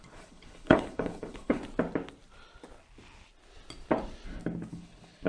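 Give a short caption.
Wooden spoon knocking and scraping against a glass mixing bowl while beating a thick almond sponge batter.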